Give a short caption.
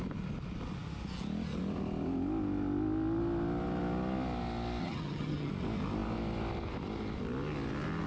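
Honda CRF250R single-cylinder four-stroke motocross bike engine being ridden hard, heard from on the bike.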